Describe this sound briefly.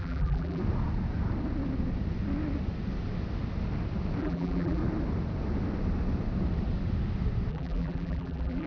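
Airflow of a hang glider in flight buffeting the wing-mounted camera's microphone: a loud, steady rush of wind noise.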